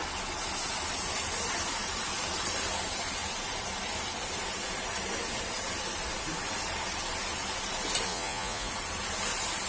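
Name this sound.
frying pan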